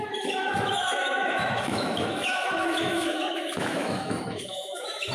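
A basketball bouncing on a concrete court in a pickup game, with players' voices calling out over the thuds of the ball and feet. One sharp loud knock comes about two seconds in.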